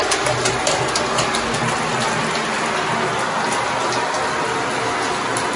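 Shower water falling onto a tiled shower floor and onto sock-covered feet: a steady hiss of spraying water, with a few sharper splashes in the first second and a half.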